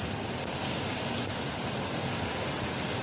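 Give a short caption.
Heavy rain falling in a steady, dense hiss.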